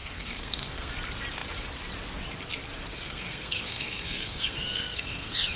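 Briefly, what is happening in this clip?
Many birds chirping and calling in a mixed chorus, short notes and rising-and-falling calls overlapping throughout, over a steady high insect drone. Low wind rumble on the microphone at times.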